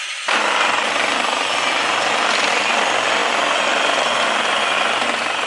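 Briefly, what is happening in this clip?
Small electric motor of a battery-powered building-block toy truck running and turning its plastic gears and wheels.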